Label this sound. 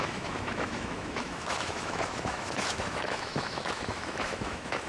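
footsteps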